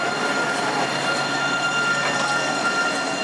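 Alstom Citadis 302 tram passing close by, its wheels running on the rails in a steady rumble with a steady high whine over it and a few faint clicks.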